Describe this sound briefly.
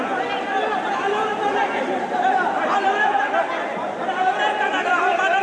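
Crowd of men talking over one another, many voices overlapping at once with no single speaker standing out.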